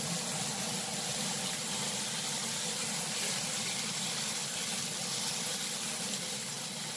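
Beef tenderloin steaks sizzling in hot frying pans, a steady hiss, over a steady low hum of running machinery such as an engine.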